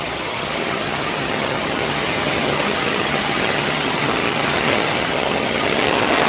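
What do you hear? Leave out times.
Breaking waves and surf, a steady rush of rough sea.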